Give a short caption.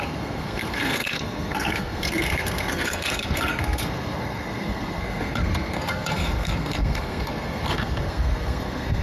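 Light clinking and clattering of hard camp tableware and cookware being handled, in several short bursts, over the steady murmur of a stream.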